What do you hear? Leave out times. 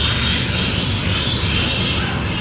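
Pigs in a farrowing barn.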